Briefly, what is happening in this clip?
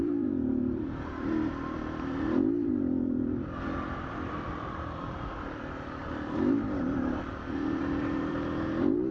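2008 Honda CG 150 Titan's single-cylinder four-stroke engine, run without an air filter, pulling the moving bike.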